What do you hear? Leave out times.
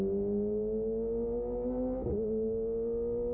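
Kawasaki ZX-25R 250 cc inline-four through a DX Generation Pro Race exhaust with its dB killer removed, pulling and rising in pitch.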